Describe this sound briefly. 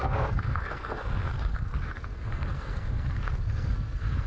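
Wind buffeting the camera microphone during a fast mountain-bike descent on loose dirt, a steady low rumble. Short knocks and rattles from the bike hitting bumps are scattered through it.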